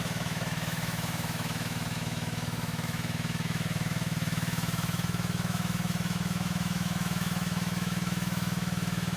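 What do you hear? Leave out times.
Walk-behind power trowel running steadily.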